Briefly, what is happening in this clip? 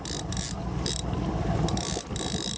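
Trolling reel being cranked continuously, its gears and clicker ratcheting rapidly as a hooked fish is reeled in, over a low rumble.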